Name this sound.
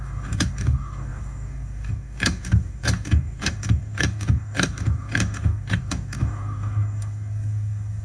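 solenoid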